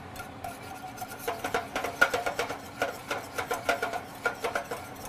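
Wire whisk clicking and scraping against a metal saucepan as butter is whisked into a thick pan sauce. Rapid, irregular ticks that grow busier and louder about a second in.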